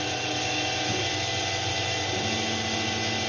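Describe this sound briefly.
CNC milling machine running a quarter-inch ball end mill through 304 stainless steel.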